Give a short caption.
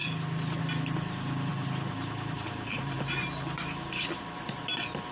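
Spoon and fork clinking and scraping against a ceramic bowl of rice and sautéed cabbage.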